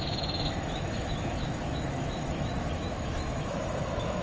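Outdoor forest ambience: a steady high insect drone over a low even background hiss, with a short rapid trill just after the start and again at the end, and a few faint chirps in between.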